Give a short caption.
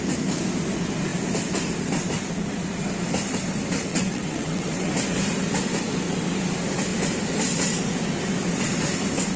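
Freight train of silo wagons for bulk powder passing at speed: steady rolling rumble of wheels on rail, broken by frequent clacks as the wheels cross rail joints.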